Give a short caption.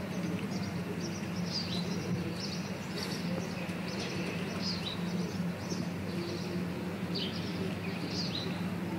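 Cat meowing.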